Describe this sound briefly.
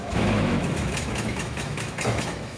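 Concrete block-making machine line running.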